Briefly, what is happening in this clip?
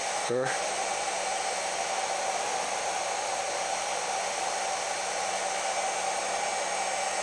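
CNC spindle motor running unloaded at full speed on a bench test of its new speed controller: a steady whir with a constant mid-pitched whine that does not change.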